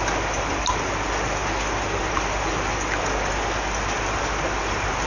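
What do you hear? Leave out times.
Steady faint watery hiss.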